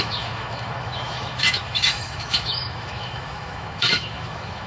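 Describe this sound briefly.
Steel digging bar striking into the soil and stones of a fence post hole, giving sharp metallic clinks.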